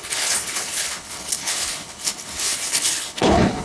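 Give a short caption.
Kitchen handling sounds: a click as a refrigerator door is opened, soft rustling and movement.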